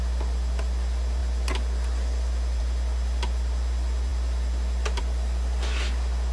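Steady low electrical hum from the stereo system the Technics SL-D30 turntable is hooked up to, with scattered light clicks from the turntable and tonearm. Near the end there is a short scratchy burst as the tonearm comes down over the spinning record.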